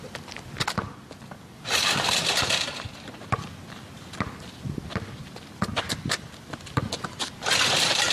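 Basketball bouncing on asphalt in irregular single thuds, with two longer clattering rattles of a portable hoop's rim and backboard as the ball is dunked, the second near the end.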